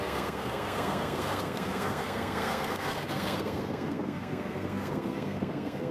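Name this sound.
wind noise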